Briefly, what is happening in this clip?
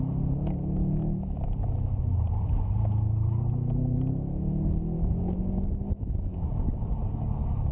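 Subaru WRX STI's turbocharged 2.5-litre flat-four heard from inside the cabin, driven hard: the engine revs climb and fall again and again as the driver accelerates, lifts and shifts.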